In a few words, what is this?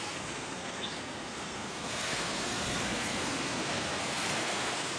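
surf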